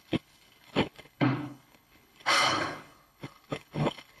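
Two sharp knocks about a second apart, the second louder and brighter, as a glass olive oil bottle and a frying pan are handled at a gas stove: the bottle set down and the pan lifted off the burner grate.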